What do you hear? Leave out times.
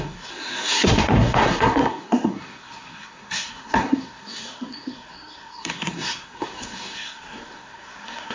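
Metal engine parts handled on a workbench: a piston on its connecting rod picked up and set against an outside micrometer.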